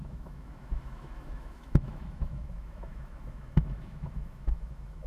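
Distant aerial firework shells bursting: about five dull booms, the loudest about one and a half seconds in, over a low rumble.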